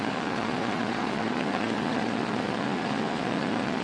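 Sailboat's engine running steadily while the boat motors under way, a constant hum over a rushing noise.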